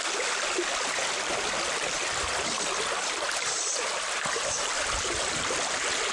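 Small spring creek running steadily, an even rush of flowing water.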